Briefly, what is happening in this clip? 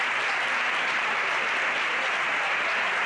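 Audience applauding loudly and steadily for a long stretch.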